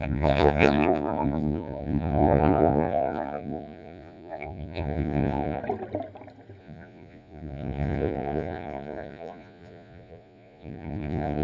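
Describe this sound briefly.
Scuba regulator breathing heard underwater.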